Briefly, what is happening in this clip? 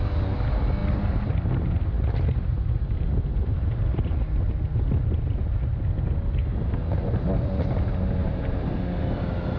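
BMW K1600GTL motorcycle's inline-six engine running under way, its note rising and falling a few times with the throttle, with wind rushing over the microphone.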